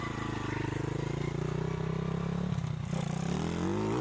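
YCF SP1 150 pit bike's single-cylinder four-stroke engine, running on a newly fitted Keihin PE28 carburettor, held at a fairly steady low speed and then revving up about three seconds in, the pitch rising and wavering.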